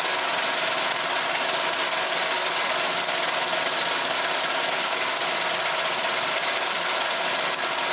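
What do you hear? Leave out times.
An old metal-turning lathe running steadily at constant speed while it turns a metal workpiece against the cutting tool.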